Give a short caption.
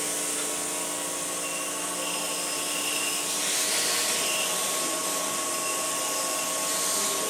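A wire saw runs steadily through a block of statuario marble, with a low hum and the hiss of its cooling water jet.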